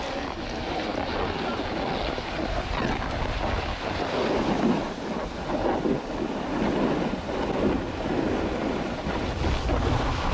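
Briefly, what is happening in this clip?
Snowboard sliding and scraping over snow, with wind rushing over the microphone in a loud, uneven rush.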